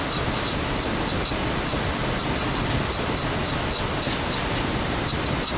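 Letraset Promarker nib scratching on card in quick, short strokes, about two to three a second, as hair is coloured in. A faint steady high whine runs underneath.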